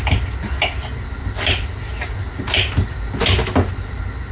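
A kitchen knife cutting ash gourd into cubes, the blade knocking on the cutting board in sharp, irregular taps, about six or seven in all.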